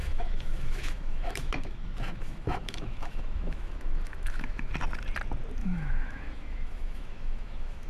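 Knife and fork clicking and scraping on a ceramic plate as a grilled quail is cut up, with a number of sharp clinks spread irregularly through.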